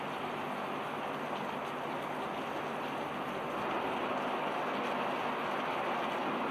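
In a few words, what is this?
rain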